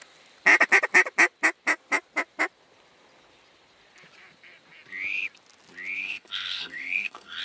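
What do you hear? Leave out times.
Mallard duck call blown in runs of fast, even clucking chatter and shorter runs of quacks, with brief pauses between them.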